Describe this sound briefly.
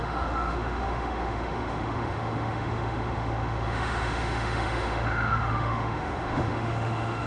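Osaka Metro 25 series subway train: a steady whine from its electrical equipment over a low hum.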